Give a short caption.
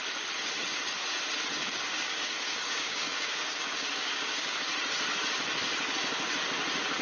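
Portable bandsaw mill running steadily, its band blade sawing through a log.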